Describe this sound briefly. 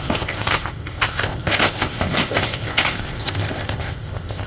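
A sheet of paper being folded and creased by hand.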